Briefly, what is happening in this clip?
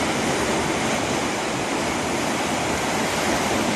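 Calm sea washing gently over rocks below a cliff: a steady surf hiss that swells a little now and then.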